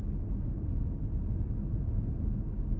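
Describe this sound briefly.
Steady low rumble of road and engine noise from a moving vehicle driving at night.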